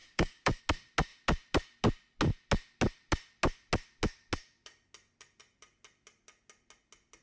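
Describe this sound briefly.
Small hammer tapping a pin into a shotgun receiver, driving it through while the top lever spring is held compressed.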